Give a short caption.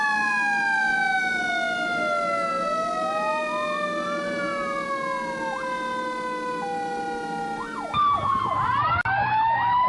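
Fire engine sirens across several spliced clips.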